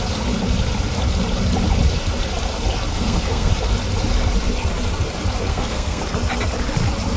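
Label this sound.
storm drain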